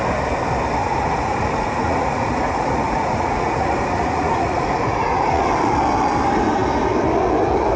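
Small jet engine of a model jet car running with a steady roar and a thin high whine. About four and a half seconds in, its note slides down and the sound grows slightly louder.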